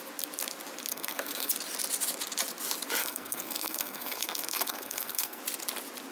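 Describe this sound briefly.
Rigid plastic photo card sleeves being handled: faint, scattered crinkles, rustles and small ticks as the adhesive seal strips are peeled and the sleeved cards are squeezed into plastic binder pocket pages.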